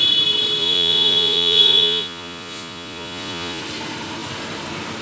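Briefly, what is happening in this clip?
Toshiba e-Studio 2523A photocopier running its auto-adjust cycle: a steady mechanical running sound.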